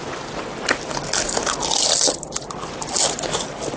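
Close-miked chewing of a mouthful of seaweed-wrapped baked California maki, a run of crisp crunches that is loudest around the middle, with one sharp crunch about three seconds in.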